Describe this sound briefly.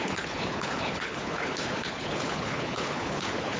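Many marathon runners' footfalls slapping on the road as they pass in a steady stream, over a background of indistinct spectator chatter.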